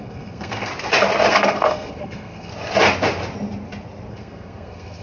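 Plastic garbage bags being handled, rustling and knocking in two loud bursts, one lasting most of a second and a shorter one about two and a half seconds in, over a steady low hum.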